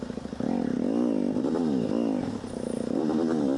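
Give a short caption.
Motorcycle engine ridden in stop-and-go traffic, its pitch rising and falling over and over as it accelerates and eases off.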